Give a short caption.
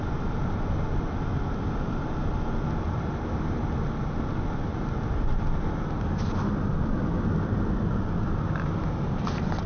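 Steady road and engine rumble heard from inside a moving car's cabin, the Ford Freestyle, with a few short low thumps spread through it.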